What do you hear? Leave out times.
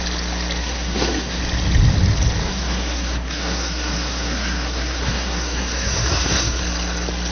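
Small stream of water running over stones, a steady trickling rush, with a few soft bumps.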